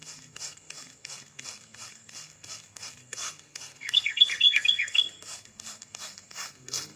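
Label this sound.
bulbul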